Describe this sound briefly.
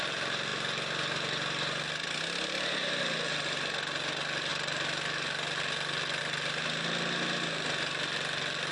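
Scooter's small single-cylinder engine.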